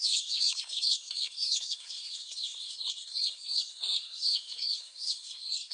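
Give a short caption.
A brooder full of two-day-old chicks, about eighty of them, peeping constantly: many high-pitched chirps overlapping in a dense, unbroken chorus.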